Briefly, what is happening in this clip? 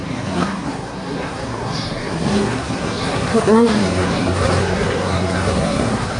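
Honeybees buzzing en masse.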